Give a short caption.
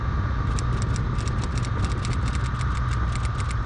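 Motorcycle engine running at a steady cruising speed, with wind and road noise rushing past the bike-mounted microphone.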